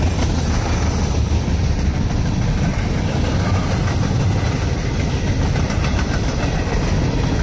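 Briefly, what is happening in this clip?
Freight train's hopper cars rolling past close by: a steady rumble of steel wheels on the rails, with a fast, continuous clicking from the wheels throughout.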